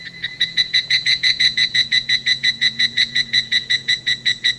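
A small animal calling near the water: a steady, rapid train of high pulses, about seven a second.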